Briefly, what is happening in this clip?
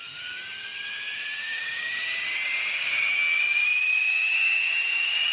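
A 48 V DC universal motor spinning up as a variac slowly raises its voltage.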